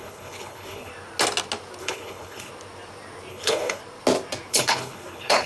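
Sharp clicks and knocks of a vacuum cleaner's hard plastic housing being handled and fitted together on a workbench. They come in clusters, a few about a second in and a quicker run of them around three and a half to four and a half seconds in.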